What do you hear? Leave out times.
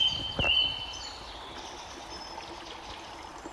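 Water running from the spigot of a plastic rainwater tank into a plastic bucket: a steady trickle and splash. Birds chirp throughout.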